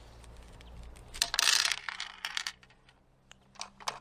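A roll of Mentos being opened and handled with rubber-gloved hands: a loud rustle of the wrapper tearing about halfway through, then a few light clicks as the mints are handled.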